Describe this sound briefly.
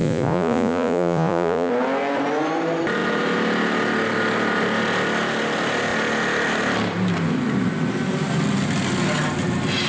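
Race-car engines in a pit lane.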